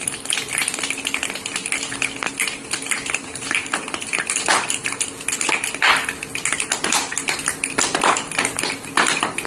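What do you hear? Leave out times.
Scattered sharp clicks and light taps over a faint steady hum, with no playing.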